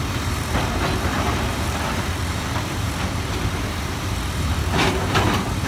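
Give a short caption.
Komatsu hydraulic crawler excavator's diesel engine running steadily under load.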